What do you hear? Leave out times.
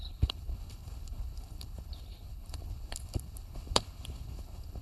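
Campfire embers crackling with scattered sharp pops.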